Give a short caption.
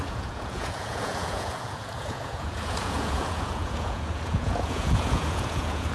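Small waves lapping and washing onto a sandy, rocky lake shore, with steady wind rumbling on the microphone.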